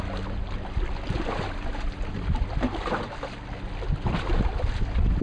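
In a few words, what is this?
wind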